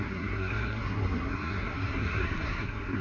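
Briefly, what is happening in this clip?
Airflow rushing over the camera microphone of a paraglider in flight: a steady low rumble.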